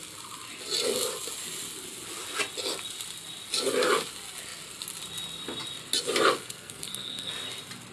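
A spatula scraping and stirring fried rice in a large metal pot, about five strokes a second or so apart, over a faint sizzle. The rice is frying on low heat to brown it a little more.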